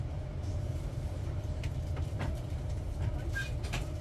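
Cabin noise inside a Southeastern Class 395 Javelin electric train: a steady low rumble with a faint steady hum and a few light clicks.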